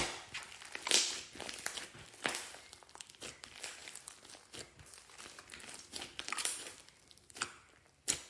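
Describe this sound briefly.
Hands squeezing and kneading a large mass of slime mixed with water beads: wet squishing broken by many sharp crackles and pops.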